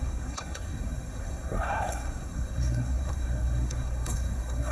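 Sharp clicks and knocks of a landing net and paddle being handled on a fishing kayak: a loud pair about half a second in, two more near the end, over a steady low rumble.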